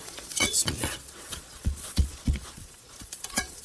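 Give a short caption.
Hand digging at a rock hollow: irregular knocks, clinks and scrapes of stone on stone and gritty soil as loose stones are struck and pried out.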